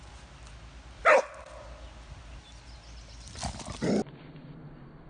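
Australian cattle dog (blue heeler) barking at a snapping turtle: one loud, sharp bark about a second in, then a quieter, lower bark a little before the end.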